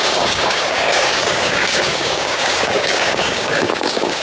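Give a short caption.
Cross-country skis scraping and gliding over snow.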